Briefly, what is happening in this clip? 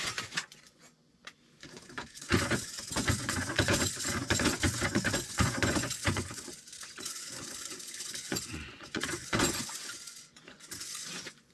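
Dense clatter, clinks and knocks as a burbot is hand-lined up through an ice-fishing hole and landed.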